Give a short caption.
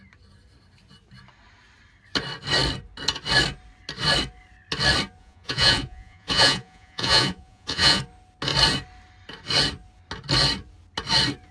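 Hand file scraping across a workpiece.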